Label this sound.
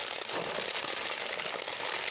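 pouring stones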